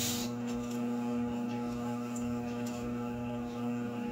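Steady electric hum of a motorized bead roller running as stencil dies roll a border line into sheet metal, with a brief hiss at the very start.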